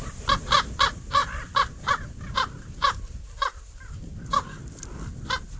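Ravens calling: a rapid series of short, harsh caws, about three a second for the first few seconds, then a few more spaced calls, over a steady low rumble.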